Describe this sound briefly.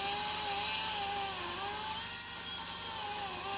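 Chainsaw running hard and cutting through a fallen tree trunk, its pitch wavering as the chain bogs in the wood and recovers.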